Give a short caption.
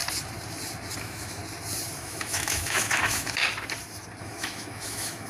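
A sheet of printer paper being folded and creased by hand on a wooden table: soft rustles and light clicks.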